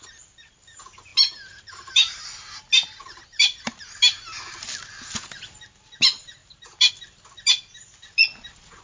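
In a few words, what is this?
bird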